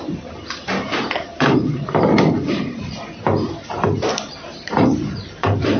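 Irregular clicks, taps and knocks of a screwdriver against the plastic water inlet valve of a washing machine, and of the plastic parts being handled, with a few fuller thuds.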